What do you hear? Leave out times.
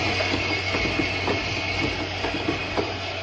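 Automatic lighter-fluid filling and capping line running, its vibratory bowl feeder rattling the plastic caps: a steady hum and hiss with a rapid, irregular clatter of small clicks.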